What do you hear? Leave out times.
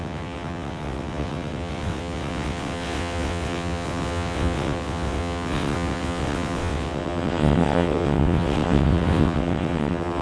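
Rushing whitewater of a river rapid around an oar raft, with wind noise on the microphone.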